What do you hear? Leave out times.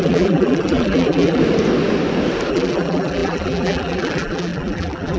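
Steady wind noise buffeting the microphone over the wash of breaking surf.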